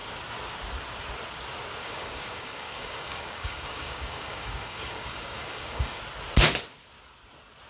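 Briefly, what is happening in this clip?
A pellet air rifle being handled.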